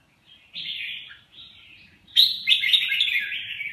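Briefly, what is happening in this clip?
Red-whiskered bulbul singing in a cage.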